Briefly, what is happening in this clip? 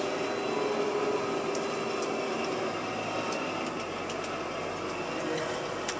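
Front-end loader's diesel engine running steadily as the machine drives, heard from the cab.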